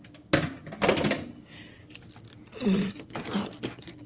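Scattered clicks, knocks and a short scrape of a plastic blender jar being handled on its base, the motor switched off.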